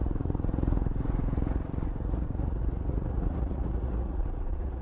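Royal Enfield Himalayan's 411 cc single-cylinder engine running steadily at cruising speed through an aftermarket exhaust, heard from on the bike.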